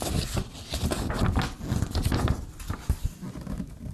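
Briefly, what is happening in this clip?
Stiff glossy pages of a large art album being turned slowly by hand, the paper rustling and crackling with many small sharp crinkles.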